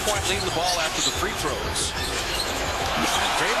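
Basketball dribbled on a hardwood court in an arena, heard through the game broadcast over a steady crowd hubbub, with faint short squeaks.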